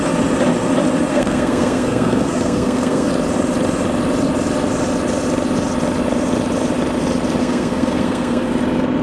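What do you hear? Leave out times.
A metal-cutting bandsaw cuts through round bar stock with a steady, rough noise.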